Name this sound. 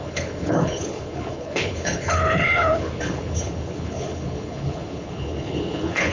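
kitten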